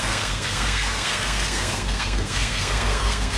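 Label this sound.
machinery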